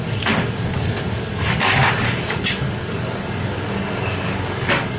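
Steel knife blades scraping against each other as one knife is honed on another: four sharp swipes, the loudest about two seconds in, over a steady low background hum.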